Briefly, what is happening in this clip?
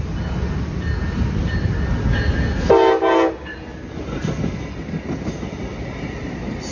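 Brightline passenger train passing close by.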